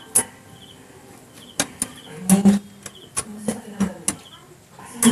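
Scattered light clicks and taps of hand tools working the valve adjuster and lock nut on a Yamaha Mio Sporty's cylinder head while the valve clearance is set, about ten in all, with a brief cluster in the middle and another near the end.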